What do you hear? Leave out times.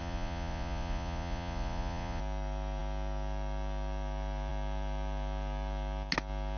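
Steady electrical mains hum with a buzz of many even overtones. Sharp computer mouse clicks break it.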